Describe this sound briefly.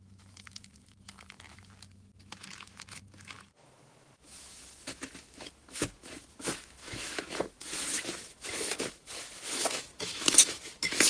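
Slime being squeezed, kneaded and pressed by hand, with dense rapid crackling, clicking and squishing.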